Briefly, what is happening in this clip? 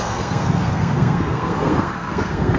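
Wind buffeting the microphone: a rough, fluctuating rumble.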